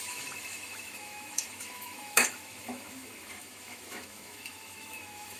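Sweet jaggery appam batter frying in hot oil in a kadai, sizzling steadily, a little louder just after a ladleful goes in. A single sharp click a little under two and a half seconds in, with a few fainter clicks around it.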